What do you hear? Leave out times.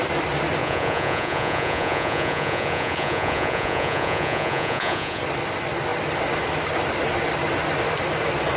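Butter melting and foaming in a hot stainless-steel kadhai, a steady bubbling hiss, the first stage of cooking it down into ghee.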